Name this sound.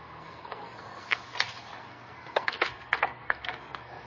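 skateboard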